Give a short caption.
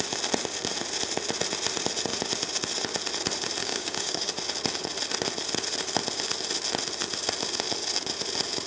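Gasless flux-cored wire welder arc running steadily while laying a bead on 6 mm stainless steel plate: a continuous, dense crackling.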